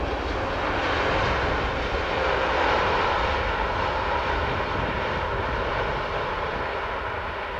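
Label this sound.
jet airliner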